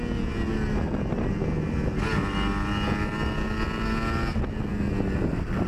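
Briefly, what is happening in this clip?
Sport motorcycle engine running steadily at road speed, with wind rushing over the helmet-mounted camera's microphone.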